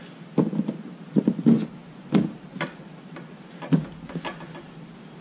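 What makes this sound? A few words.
hull fitting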